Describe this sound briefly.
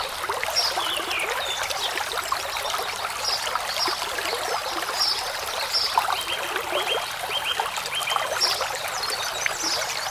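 Water trickling steadily over the pebble bed of a shallow landscape stream between boulders. Runs of short, high chirps come and go over it.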